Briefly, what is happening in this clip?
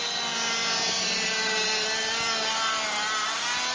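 Ryobi electric chainsaw cutting through a wooden board.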